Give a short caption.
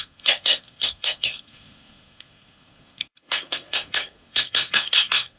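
Small plastic doll and its rubbery clip-on dress handled between the fingers.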